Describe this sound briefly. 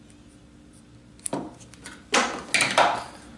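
Electrical tape being pulled off its roll and cut, with scissors and pliers clattering on a metal workbench.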